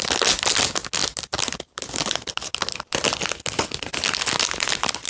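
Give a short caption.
A small accessory bag from a toy box being torn open and crinkled by hand.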